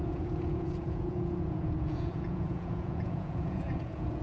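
Pickup truck driving at road speed, heard from inside the cab: a steady low rumble of engine and tyres with a constant hum over it.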